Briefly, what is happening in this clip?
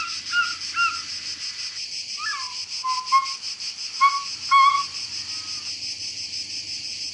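A steady, high-pitched chorus of insects, with a bird's clear whistled calls over it. First come a few short notes.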